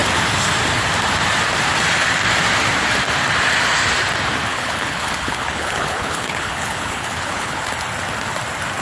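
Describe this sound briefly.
Tube sparklers made with various metal powders burning with a steady hiss and scattered crackles.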